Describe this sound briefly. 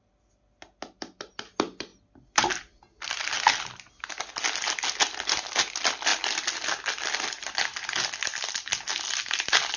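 Plastic-foil Magnum ice cream wrapper torn open and crinkled by hands.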